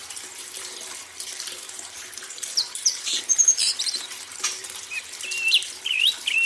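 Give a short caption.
Songbirds singing in short, varied whistled phrases, quick trills and chatters that come in clusters with pauses, over a steady sound of running water.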